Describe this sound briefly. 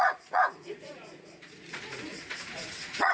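A small puppy barking.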